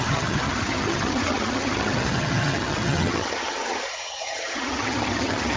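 A shallow rocky stream rushing and splashing steadily over stones.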